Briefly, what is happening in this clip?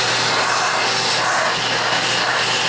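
Shop-Vac Quiet Series 2.0 HP wet/dry vacuum running loud and steady with a hum, sucking copier developer powder through its hose.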